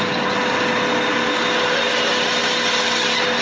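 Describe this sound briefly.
Metalworking lathe set up for milling, running with a steady motor and gear whine.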